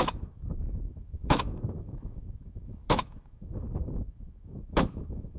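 Four shotgun shots, one every second and a half or so, with low wind rumble on the microphone between them.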